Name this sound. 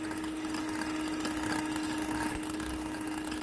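hand mixer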